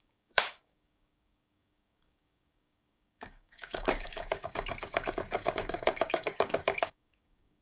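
A single sharp click about half a second in, then a fast rattling run of clicks lasting about three and a half seconds that stops abruptly.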